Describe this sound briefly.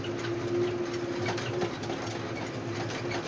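Tractor engine running steadily under load while pulling a tine stubble cultivator through stony soil, with constant clatter and knocks from the tines, stones and frame.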